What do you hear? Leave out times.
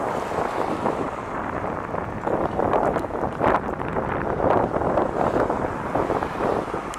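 Highway traffic going past in a steady rush that swells and fades as vehicles pass, with wind buffeting the microphone.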